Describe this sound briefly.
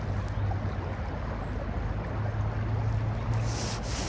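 Steady rush of a flowing river.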